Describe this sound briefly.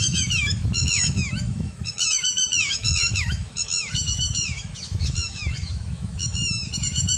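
Pied cuckoo (Jacobin cuckoo) calling.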